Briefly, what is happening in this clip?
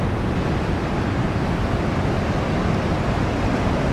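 Pacific Ocean surf at a king tide, breaking and washing over shore rocks and up the beach.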